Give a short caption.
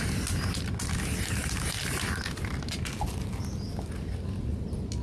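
Handling noises: intermittent rustling and crinkling in irregular bursts, with a few sharp clicks or knocks.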